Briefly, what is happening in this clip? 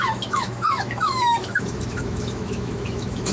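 Maltese puppies' short high squeaks and whimpers.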